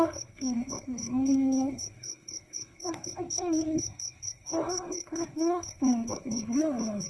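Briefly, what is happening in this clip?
Crickets chirping in a steady, rapid pulse through the night air, with children's voices talking on and off over it.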